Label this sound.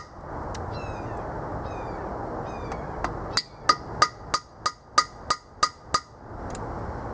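metal tapping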